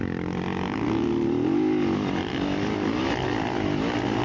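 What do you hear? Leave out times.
Yamaha YZ450F dirt bike's 450 cc single-cylinder four-stroke engine being ridden hard.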